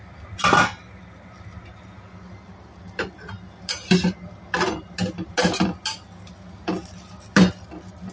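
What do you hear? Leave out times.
Metal spatula knocking and scraping against a stainless-steel frying pan while stirring chicken pieces.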